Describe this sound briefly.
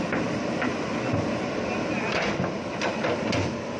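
JCB backhoe loader's diesel engine running steadily as the machine drives with its front loader bucket.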